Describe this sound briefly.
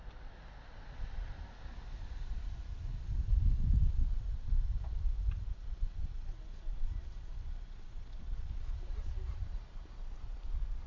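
Wind buffeting the microphone of a handheld camera.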